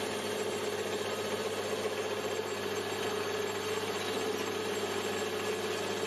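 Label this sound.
lathe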